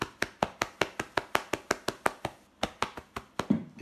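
Handheld microphone tapped rapidly by hand, each tap picked up by the mic as a sharp knock, about six taps a second with a short break about two-thirds of the way through.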